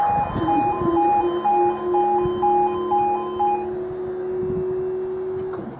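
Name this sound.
level crossing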